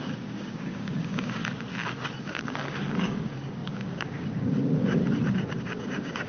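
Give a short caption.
Serrated hand digger scraping and cutting into grass turf and soil, with rustling of grass and a few sharp clicks, in uneven patches.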